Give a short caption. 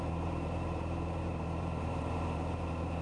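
A Citabria 7ECA's 118 hp Lycoming O-235 four-cylinder engine and propeller running steadily in level flight, a constant loud drone with a deep, even hum.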